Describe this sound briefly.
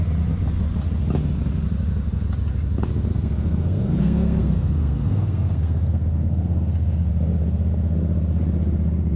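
Side-by-side UTV engine running steadily and revving up and down several times, with occasional knocks and rattles.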